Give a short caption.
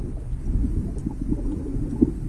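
Muffled underwater rumble of moving water, heard through an action camera's waterproof housing, with a few faint clicks.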